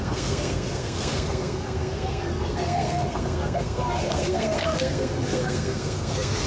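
Busy small restaurant ambience: indistinct voices of other people over a steady low rumble, with a few sharp clicks about four and a half seconds in.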